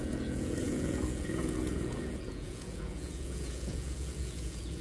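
A motor vehicle's engine running, its hum strongest in the first couple of seconds and then easing off, over a steady low rumble.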